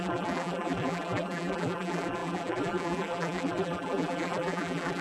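River rapids rushing over rocks: a steady, even rush of water.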